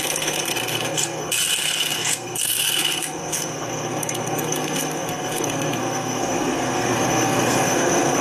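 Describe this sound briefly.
Small benchtop bandsaw running steadily while its blade cuts thin lite plywood wing ribs, the cutting coming in irregular louder bursts with a few sharp clicks as the pieces are fed and turned.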